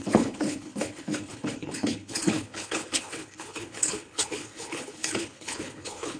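Wire balloon whisk beating cake batter in a stainless steel bowl, its tines clicking and scraping against the metal in a quick, irregular rhythm as flour is mixed into the egg, sugar and oil batter.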